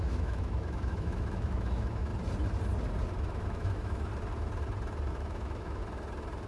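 Inside the Asa Kaigan Railway's dual-mode vehicle (a converted minibus), the diesel engine and running gear give a steady low rumble as it rolls slowly in rail mode. The rumble eases a little near the end as the vehicle slows.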